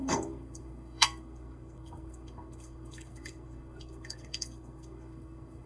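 A metal ladle knocks twice against a stainless steel soup pot, ringing briefly, followed by a sharp clink. Then come faint drips and small splashes of soup being ladled into a bowl, over a steady low hum.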